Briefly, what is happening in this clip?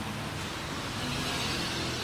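City street traffic noise: vehicle engines run with a steady low hum.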